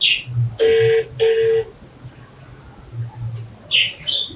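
Telephone ringing in a double-ring pattern: two short steady beeps with a brief gap between them, about a second in. Short high chirps sound near the start and again near the end.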